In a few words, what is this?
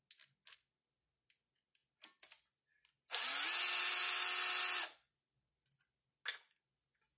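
power driver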